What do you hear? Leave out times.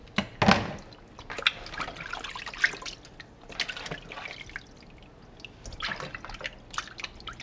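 Water sloshing, splashing and dripping as hands rub and wash raw fish pieces in a plastic basin of water in a steel sink, in irregular bursts.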